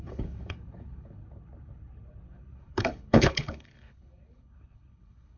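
A few light knocks, then two loud sharp cracks about half a second apart, a little over two and a half seconds in.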